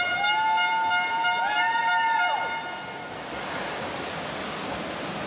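A spectator's horn blows one long steady note for about three seconds during a swimming race, with yells rising and falling in pitch over it. Then it stops and the echoing noise of the swimming hall carries on.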